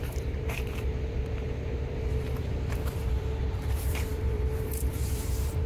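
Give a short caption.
BMW N47 2.0-litre four-cylinder turbodiesel idling steadily: a low drone with a steady whine above it. Scattered light clicks and scuffs from handling sound over it.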